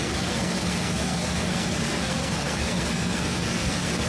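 Steady low mechanical hum under an even hiss, unchanging throughout.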